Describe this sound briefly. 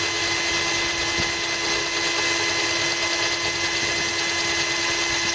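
Cordless drill running steadily, its bit grinding into a glass bottle that is being cooled with a trickle of water from a hose.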